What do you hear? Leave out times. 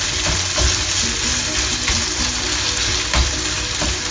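Ground pork sizzling in hot oil in a non-stick frying pan as it is stirred with a wooden spatula.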